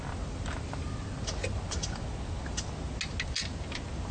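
Small metallic clicks and clanks as a Holley four-barrel carburetor is handled and set down over the mounting studs onto a V8's intake manifold, with two sharp clicks a fraction of a second apart about three seconds in.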